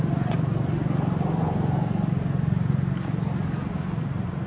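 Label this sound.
background rumble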